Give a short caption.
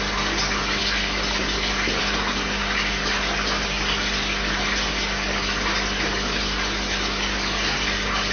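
Aquarium water running and splashing steadily, as from a filter or pump return, with a steady low hum underneath.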